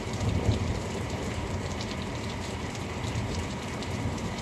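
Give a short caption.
Steady rain falling, with many small drop hits throughout.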